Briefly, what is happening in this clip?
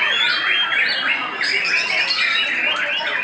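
White-rumped shamas (murai batu) singing together in a songbird contest: dense, overlapping whistled phrases and rapid chattering calls, loud and without a pause.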